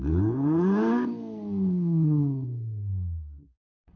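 A car engine revs up sharply for about a second, then winds down slowly and fades out near the end.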